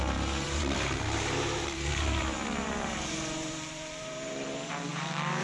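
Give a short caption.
SAB Goblin 630 electric RC helicopter flying freestyle, its main rotor at about 2,000 rpm headspeed. The rotor and motor whine sweeps up and down in pitch over and over as it manoeuvres and passes.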